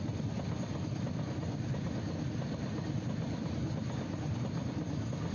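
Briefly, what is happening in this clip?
An Indian Railways goods train passes close by at speed.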